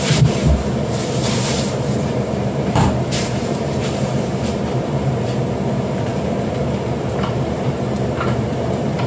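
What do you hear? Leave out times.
Kitchen handling noises over a steady low hum.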